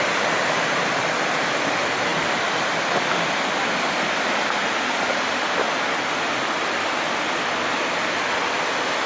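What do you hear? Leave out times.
Steady rush of falling water, an even hiss that does not let up.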